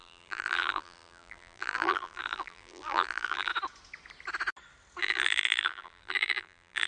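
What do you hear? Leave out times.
Marsh frog (Pelophylax ridibundus) croaking.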